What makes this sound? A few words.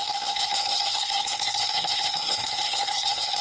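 electric motor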